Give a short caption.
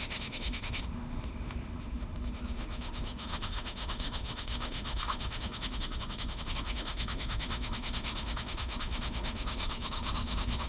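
Sandpaper rubbed by hand over a handcarved briar pipe in quick, even back-and-forth strokes.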